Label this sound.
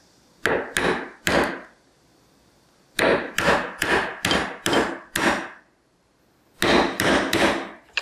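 chisel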